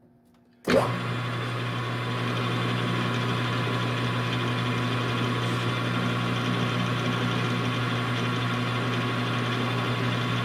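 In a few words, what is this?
lathe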